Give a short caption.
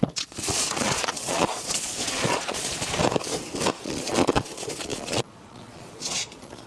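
Close-miked crunching and chewing of soft, powdery freezer frost: a dense run of crisp crackles and scrapes from mouthfuls of packed ice.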